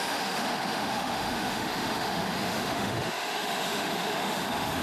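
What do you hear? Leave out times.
Boeing 737-700's CFM56-7B turbofan engines running at taxi power: a steady jet rush with a high whine that slowly falls in pitch.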